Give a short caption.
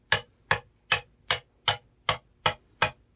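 A metal tool tapping one fret after another along an electric guitar neck.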